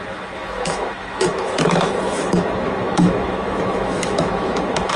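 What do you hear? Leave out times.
Scattered light clicks and taps at irregular intervals from hands working at a home sewing machine's needle and presser foot, setting the fabric in place.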